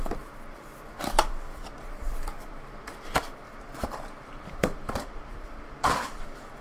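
Cardboard trading-card box being opened and handled: the 2020 Topps Clearly Authentic box slid out of its sleeve and its contents pulled out. A string of separate sharp taps, scrapes and rustles, the longest and loudest scrape about five and a half seconds in.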